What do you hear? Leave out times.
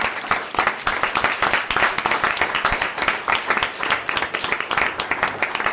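Audience applauding: many hands clapping in a dense, steady run that starts suddenly.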